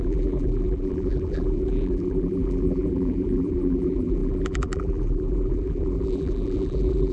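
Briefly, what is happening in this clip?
Wind rushing over the microphone of a bicycle-mounted camera, with tyres rumbling on the road, a steady loud roar while riding.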